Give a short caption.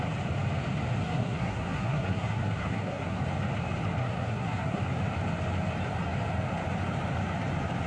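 Dasmesh tractor-mounted combine harvester running steadily as it cuts and threshes ripe paddy: an unbroken engine and machinery drone with a faint steady whine above it.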